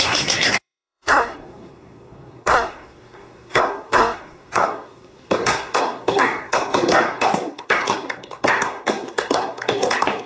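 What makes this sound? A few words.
motorcycle, clapping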